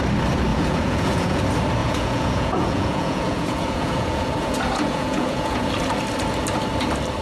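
Steady background noise of a noodle stall with a faint high hum running under it, and a few light clicks and taps of cooking utensils: a wire strainer and ladle against the steel noodle pot.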